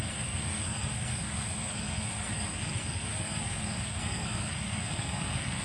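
Low, steady rumble of a distant airliner's jet engines on the runway, with faint short high chirps repeating about twice a second through the first part.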